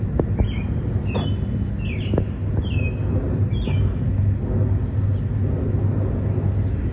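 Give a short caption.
Low, steady rumble of a distant Boeing 737-700 jet on approach.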